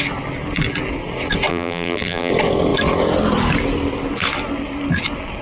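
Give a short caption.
Bicycle rattling and clicking as it rolls over a concrete road.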